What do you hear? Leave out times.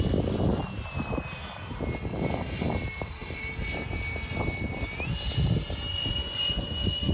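70 mm electric ducted fan of a model Saab 37 Viggen jet flying overhead: a high whine that steps up and down with the throttle.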